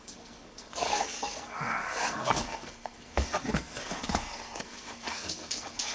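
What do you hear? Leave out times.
A dog making small vocal sounds while it moves about on sofa cushions and is petted, with irregular rustling and soft knocks.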